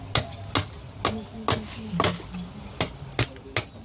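Machete blade chopping and splitting a wooden stick into kindling: about ten sharp strikes, roughly two a second.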